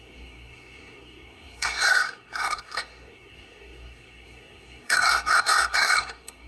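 A kitchen knife sawing slices off a hot dog, the blade rasping against the board beneath in two bursts of short strokes, about one and a half seconds in and again about four and a half seconds in.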